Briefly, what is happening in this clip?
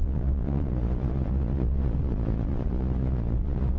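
Deep white noise: a steady, dense hiss with most of its weight in the bass.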